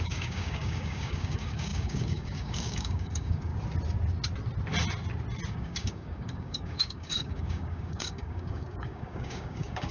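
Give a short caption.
Metal hand tools clicking and clinking against a nut and bolt as a new one is fitted on a vehicle's starter connection.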